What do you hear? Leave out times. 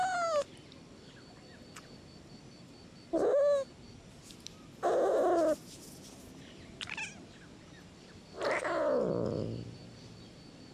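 Cat meowing.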